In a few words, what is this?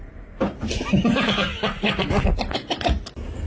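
laughter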